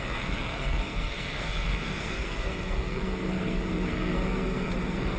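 Excavator's diesel engine running steadily, heard faintly from inside the operator's cab as a low hum.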